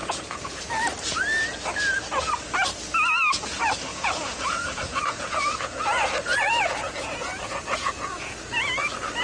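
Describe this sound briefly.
Newborn boxer puppies squeaking and whimpering as they nurse, many short high squeals overlapping one another.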